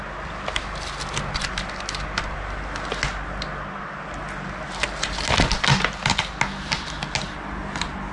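A cat's claws scratching and catching on the sisal rope of a scratching post: scattered short scratchy clicks, with a busier flurry of them about five and a half seconds in.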